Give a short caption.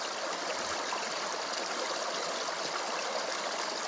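A stream babbling and splashing over rocks, a steady, unbroken rush of running water.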